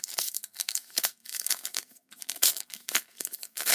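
A foil trading-card booster pack being torn open by hand: a run of irregular crinkles and sharp rips, the loudest about two-thirds of the way through and near the end.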